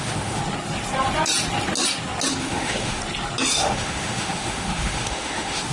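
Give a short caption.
A spatula scraping and clinking against a wok, in about eight irregular strokes, as fried dried anchovies and vegetables are stirred into coconut milk. A faint, steady sizzle runs underneath.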